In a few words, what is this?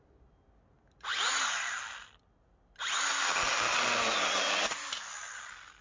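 chainsaw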